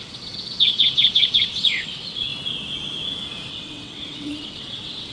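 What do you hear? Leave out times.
Wild birds singing and calling.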